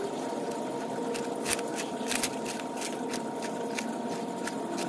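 Sulcata tortoise biting into romaine lettuce: quick, irregular crisp crunches, several a second.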